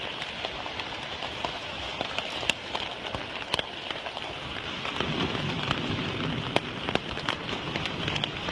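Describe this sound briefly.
Steady rain falling, with many sharp ticks of drops striking nearby surfaces.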